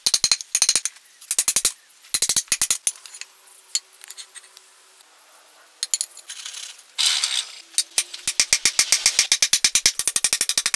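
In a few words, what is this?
hammer on anvil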